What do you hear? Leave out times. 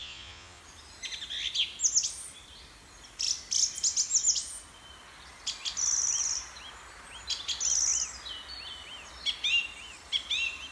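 Small songbirds chirping, many short high-pitched calls overlapping throughout, over a low steady rumble.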